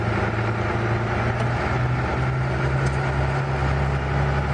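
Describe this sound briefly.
Allis Chalmers 7040 tractor's 7.0L six-cylinder turbo diesel engine running steadily.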